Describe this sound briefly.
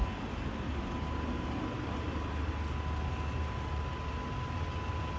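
Street traffic of cars, vans and double-decker buses running along a busy city road, with a steady low rumble.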